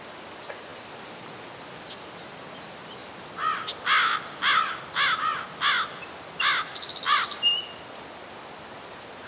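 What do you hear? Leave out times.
Outdoor ambience of insects droning steadily at a high pitch, with a bird calling in two runs of sharp, repeated notes.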